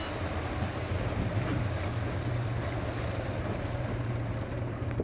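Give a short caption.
Freshly rebuilt Mercury 135 hp V6 two-stroke outboard motor running in, first at low speed.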